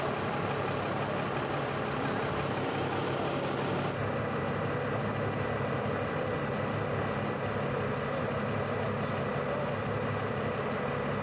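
A tow truck's engine idling steadily, with the sound shifting slightly about four seconds in.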